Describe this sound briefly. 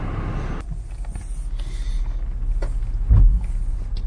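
Land Rover Discovery on a rough, overgrown track heard from inside.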